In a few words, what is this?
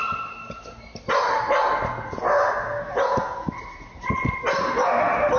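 dog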